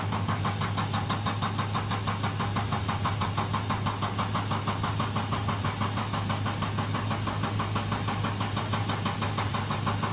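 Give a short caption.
Small crawler dozer's diesel engine running steadily with a fast, even pulse as the blade pushes a load of dirt.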